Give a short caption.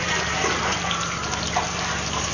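Sliced onions and spices sizzling steadily as they fry in hot ghee in a metal pot. A spatula stirs and scrapes against the pot.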